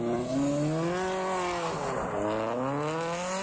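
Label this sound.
drift car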